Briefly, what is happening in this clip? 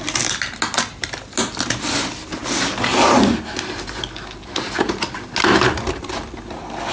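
Cardboard box being handled and opened: rustling, scraping and crinkling of cardboard and packaging, with a few sharp knocks.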